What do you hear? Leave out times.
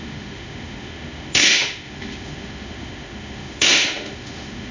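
Tiberius T8.1 .68 calibre CO2 paintball pistol firing rubber balls at near-maximum power.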